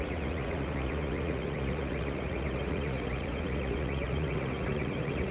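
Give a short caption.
Steady industrial drone of an aluminium induction melting furnace installation, several constant hum tones over a hiss.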